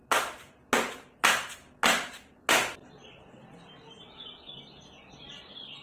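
Square metal baking pan full of sponge-cake batter knocked down on the work surface five times, sharp knocks about half a second apart, to settle the batter and release air bubbles. After the knocks comes the faint, rough scraping of cheese being grated over the batter.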